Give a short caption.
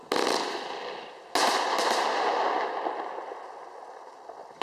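Mc-Boden 'Elite' fireworks firing a long run of shots: sharp bangs come in quick volleys, each trailed by a fading crackle of bursting stars, with short lulls between volleys.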